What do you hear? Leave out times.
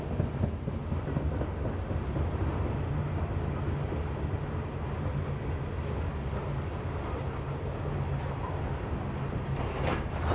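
Coal hopper cars of a freight train rolling past: a steady, loud rumble of steel wheels on rail with rhythmic clickety-clack over the rail joints.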